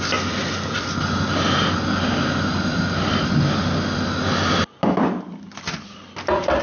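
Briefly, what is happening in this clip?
Rice sizzling in a hot pan with a little water added to moisten it.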